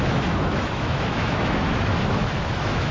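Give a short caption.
Loud, steady rush of freefall wind buffeting the camera's microphone during a tandem skydive.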